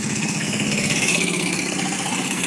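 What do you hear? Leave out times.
Street traffic.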